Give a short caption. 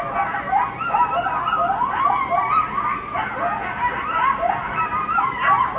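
A group of coyotes yipping and howling together, many short calls sliding up and down in pitch and overlapping, played through a TV speaker.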